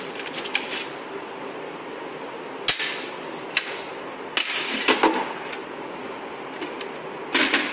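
Irregular sharp metallic clicks and clinks as small screws are handled and set into the aluminium housing of a Bosch CP3 diesel high-pressure pump. The sharpest knock comes about two and a half seconds in, with a cluster of clicks around five seconds and another near the end.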